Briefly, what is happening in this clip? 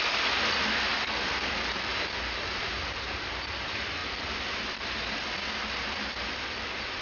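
Two light clicks.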